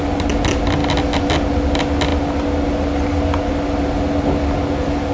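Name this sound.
hum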